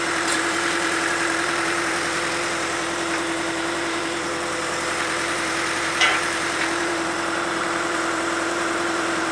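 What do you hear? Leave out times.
Engine of a Buckeye 22W cable-tool drill rig running steadily at idle.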